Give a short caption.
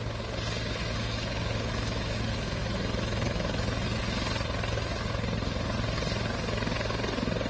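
A helicopter running on the ground with its rotors turning.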